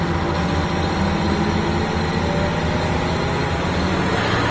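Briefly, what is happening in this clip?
KiHa 40 diesel railcar heard from on board, its diesel engine running under way with steady running noise, the engine note shifting in pitch.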